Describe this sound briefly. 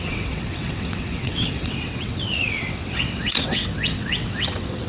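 Songbirds chirping and trilling.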